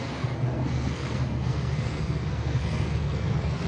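Automatic car wash spraying water and foam over the vehicle, heard from inside the cabin: a steady rushing spray with a low machine hum underneath.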